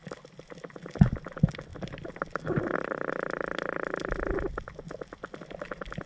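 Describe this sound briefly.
Underwater reef ambience heard through a camera housing: a dense, steady crackle of tiny clicks, typical of snapping shrimp on a coral reef, with several swells of muffled rushing water noise as the diver swims.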